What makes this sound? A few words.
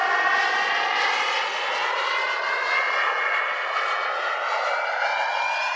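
model jet engine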